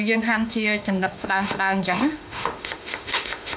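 A large kitchen knife slicing red onion on a wooden cutting board. The rapid chopping knocks, about four or five a second, come in the last second and a half; before them a voice speaks for about two and a half seconds.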